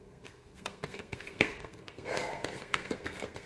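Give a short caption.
A deck of tarot cards being handled and shuffled by hand.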